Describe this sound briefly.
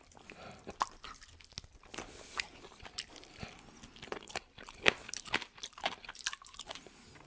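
Close-miked open-mouth chewing and lip smacking on baked chicken, with bites into the meat and frequent sharp clicks throughout.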